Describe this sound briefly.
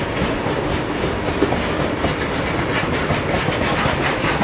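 An express train's wheels clattering over the rails, heard from an open coach door.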